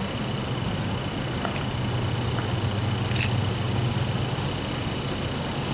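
Steady, high-pitched drone of an insect chorus in summer woodland, with a single sharp click just under three and a half seconds in.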